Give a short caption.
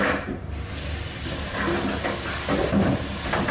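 Aerosol canola cooking spray hissing: a short first squirt.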